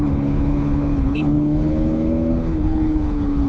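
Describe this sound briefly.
Bajaj Pulsar NS200's single-cylinder engine heard from the bike while riding.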